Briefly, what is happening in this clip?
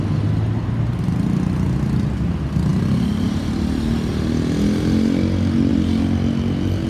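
Distant low rumble of a Boeing 737-800's CFM56-7B jet engines as it climbs away.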